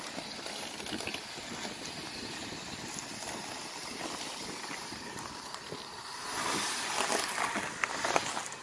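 A car driving slowly over a rough, stony dirt road, with wind on the microphone. The sound grows louder about two-thirds of the way through.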